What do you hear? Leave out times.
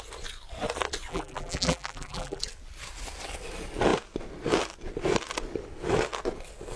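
Shaved ice being bitten and chewed close to a clip-on microphone.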